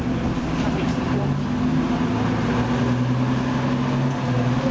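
Leyland Lynx Mk2 bus's Cummins L10 straight-six diesel engine heard from inside the passenger saloon as the bus drives, a steady drone over road noise whose pitch shifts a few times.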